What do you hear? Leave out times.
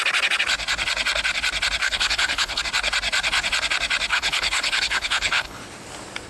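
Knife blade scraping rapidly down a stick of fatwood over a piece of birch bark, fast repeated strokes that raise fine shavings for fire tinder.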